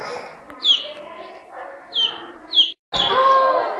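Chicks peeping: short, high, falling peeps about once a second over a faint room murmur. About three seconds in the sound breaks off abruptly and comes back louder, with children's voices and more peeps.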